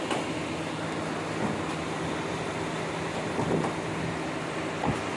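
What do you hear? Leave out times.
A steady mechanical hum, with a few short knocks as car doors and an open boot are handled and bags are moved.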